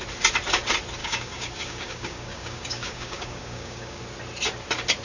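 Light clicks and rattles of small parts being handled at a workbench, in a cluster about half a second in and another near the end, over a faint steady hum.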